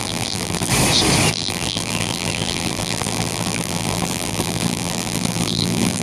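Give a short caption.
Outdoor ambience: many short, high bird chirps over a steady high insect drone.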